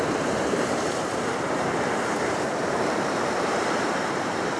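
Steady wash of small ocean waves breaking and washing over a rock shelf.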